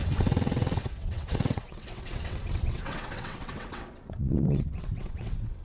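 Jin Ming M4A1 Gen 9 gel blaster firing on full auto in several bursts, a rapid mechanical rattle from its electric V2-style gearbox cycling.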